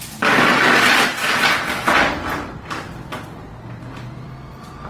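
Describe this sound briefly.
Steel link chain rattling and clinking as it is handled and pulled up by hand, in four bursts.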